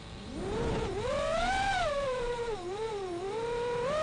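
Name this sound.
quadcopter motors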